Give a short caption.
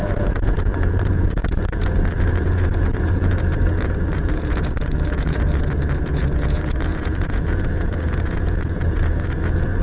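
Snowmobile engine running loudly and steadily as the sled travels along the trail, heard from on board, its pitch shifting a little with the throttle.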